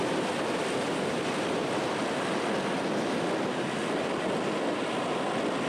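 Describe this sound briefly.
Bombardier Dash 8-102's twin turboprop engines and propellers running loud and steady as the aircraft taxis close by.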